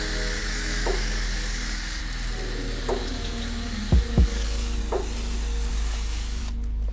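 Hand-pump garden pressure sprayer misting water onto potting soil: a steady spray hiss that cuts off suddenly near the end.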